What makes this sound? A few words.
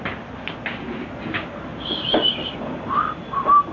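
whistling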